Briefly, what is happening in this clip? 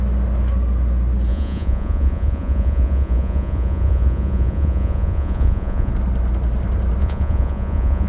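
John Deere 60G mini excavator's diesel engine running steadily, heard from the operator's seat.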